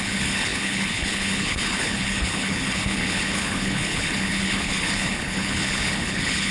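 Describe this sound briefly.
Motorboat under way at speed: a steady engine drone under the rush of spray and wake along the hull, with wind buffeting the microphone.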